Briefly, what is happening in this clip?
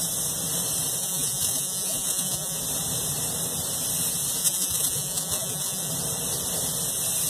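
Anest Iwata Classic Plus spray gun hissing steadily as air and paint are sprayed onto a car's body panels, with a steady low hum beneath.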